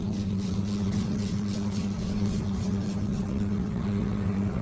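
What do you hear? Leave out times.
A steady low electrical or motor hum, with faint soft sounds of a ball of dough being pressed and patted in dry flour.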